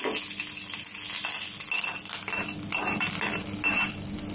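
Hot oil tempering sizzling faintly as it is tipped onto boiled chickpeas in a steel bowl, with a steel spoon scraping it out of the pan and clinking sharply against the metal several times in the second half.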